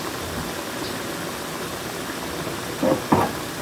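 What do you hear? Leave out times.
Diced chicken and onions simmering in a frying pan of soy sauce and their own juices: a steady sizzle.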